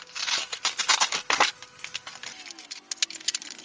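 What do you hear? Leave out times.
Cardboard flat-pack carton being cut open with a blade, torn and folded back, with many irregular crackles, rips and crinkles.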